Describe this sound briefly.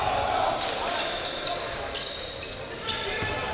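Basketball game sound in a large gym: a ball bouncing on the court and short knocks from play, with indistinct voices of players and spectators throughout.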